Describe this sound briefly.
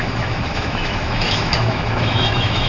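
A metal spatula stirring a pot of bottle gourd and fish curry, scraping and knocking a few times against the aluminium pot.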